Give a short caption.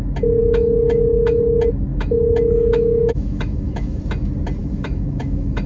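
Inside a vehicle cabin, a steady rapid ticking of an indicator flasher over the low hum of the idling engine.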